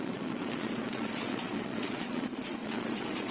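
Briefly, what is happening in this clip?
Inside a moving MSRTC bus: the diesel engine drones steadily, and the bus body and windows rattle continuously.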